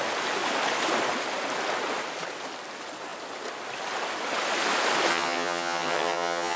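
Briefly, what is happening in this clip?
Ocean surf: waves breaking and washing up the beach.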